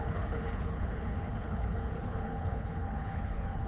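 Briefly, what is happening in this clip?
Two Coast Guard helicopters flying past in a pair, a steady rotor-and-turbine drone with faint whining tones held throughout.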